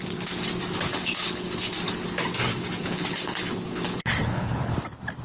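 A plastic lattice baby gate clattering and rattling as a small dog shoves against it and knocks it down, over a steady low hum. About three and a half seconds in, the clattering stops abruptly and gives way to quieter sound with a few scattered clicks.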